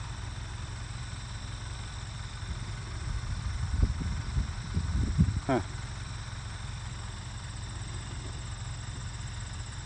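Steady high-pitched chirring of crickets over a low rumble. From about three and a half to five and a half seconds in, louder irregular low buffeting hits the microphone.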